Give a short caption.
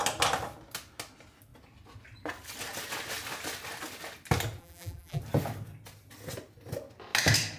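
Plastic supplement tubs, lids and scoops clicking and knocking on a stone kitchen counter as powders are measured out.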